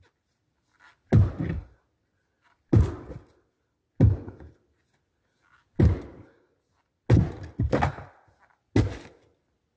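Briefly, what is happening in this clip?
Fiskars X25 splitting axe chopping into a eucalyptus trunk.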